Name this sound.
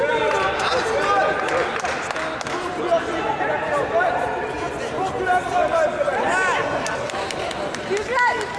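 voices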